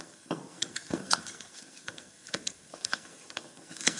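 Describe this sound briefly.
Scattered clicks, scrapes and rustles of stiff electrical cables and a plastic thermostat mounting plate being pushed and fitted into a plastic flush wall box by hand.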